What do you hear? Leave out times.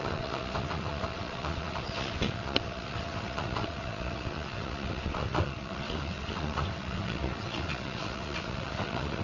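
Commuter train running, heard from behind the driver's cab: a steady low rumble with wheels clicking over rail joints.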